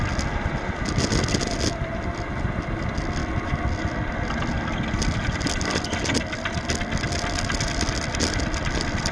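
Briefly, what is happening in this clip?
Electric go-kart running at speed, heard from on board: a steady electric motor whine under loud rattling and tyre noise from the kart's chassis, with a few sharp knocks.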